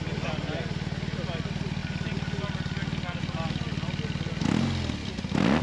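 BMW R 18 bagger's boxer-twin engine idling with a steady beat, then blipped twice near the end, the second rev higher and longer.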